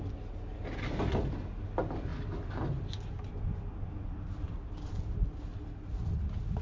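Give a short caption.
Wooden boards knocking and thudding as they are pulled off a steel trailer deck and handled.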